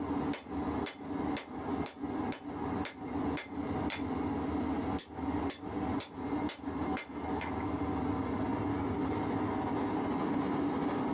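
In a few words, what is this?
hammer on anvil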